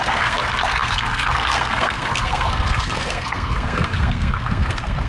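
Shallow creek water trickling and splashing close to the microphone: a steady rush broken by many small splashes and gurgles.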